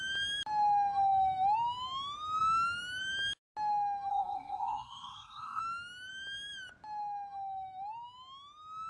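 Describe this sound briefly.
Emergency vehicle siren sounding: a loud tone that dips slightly.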